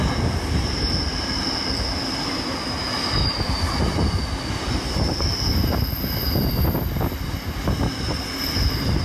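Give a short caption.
Freight train wagons rolling past close by.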